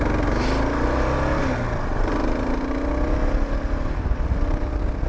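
Kawasaki KLR650's single-cylinder four-stroke engine pulling away and accelerating: the pitch climbs, drops at a gear change about two seconds in, then climbs again, with wind rush.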